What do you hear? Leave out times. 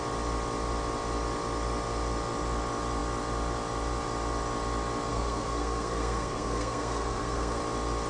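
Steady machinery hum made of several fixed tones, with a low, rapid pulsing throb underneath and no change throughout.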